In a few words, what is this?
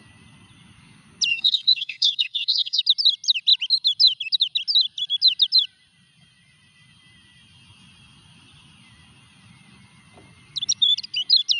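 white-eye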